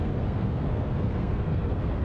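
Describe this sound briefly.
Mercury 60R outboard engine running steadily at high speed, its pitch holding level, mixed with wind buffeting the microphone and water rushing past the hull of a small tunnel boat.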